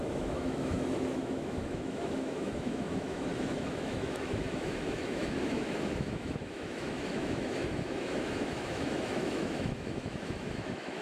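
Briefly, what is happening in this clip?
Heritage steam train running on the line, a loud continuous noise.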